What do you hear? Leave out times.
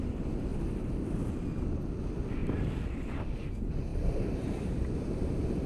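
Airflow of a tandem paraglider in flight buffeting the action camera's microphone: steady, loud wind noise, a deep rumble that barely lets up.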